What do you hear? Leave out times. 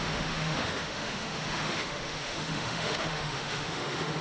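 Twin Mercury 250 hp outboard engines on a Sea Vee center-console boat running at speed, a steady low engine drone, under the loud rush of breaking surf and spray.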